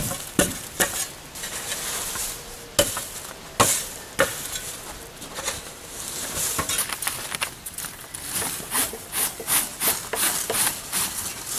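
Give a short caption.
Irregular knocks, taps and clatter of wood being worked by hand, with a few sharper knocks.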